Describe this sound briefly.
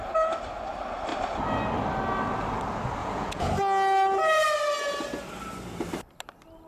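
Train horn sounding in a series of blasts, some two-note, over the rumble of a train running along the track.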